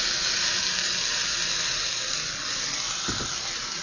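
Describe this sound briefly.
Spice paste sizzling in hot oil in a kadai.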